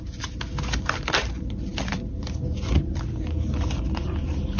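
Tarot cards being gathered up and handled on a table: soft papery slides and light flicks, with a sharper card tap about one and a half seconds in.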